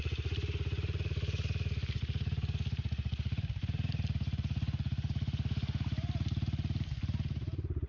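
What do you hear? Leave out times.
Dirt bike engine running steadily at low speed through mud.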